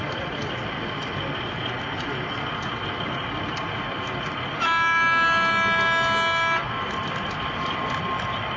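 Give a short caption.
Sound-fitted model Class 47 diesel locomotive running, its small speaker giving a steady engine drone.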